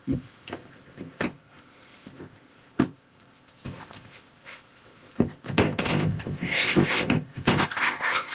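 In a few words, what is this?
cordless drill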